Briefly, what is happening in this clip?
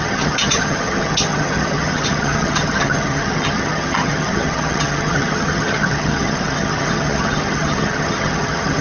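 Scattered sharp metallic clicks and taps of a screwdriver and parts against a steel amplifier chassis as it is screwed back together, over a steady background hiss.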